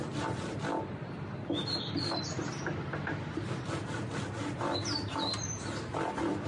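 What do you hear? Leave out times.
Mini microfiber roller rubbing and rolling over a sanded timber tabletop and through a roller tray in short strokes, while spreading hardwax oil.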